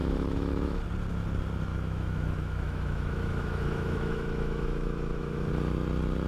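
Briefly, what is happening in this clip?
2019 Triumph Speed Twin's 1200 cc parallel-twin engine running through a Nuke slip-on exhaust while the bike accelerates.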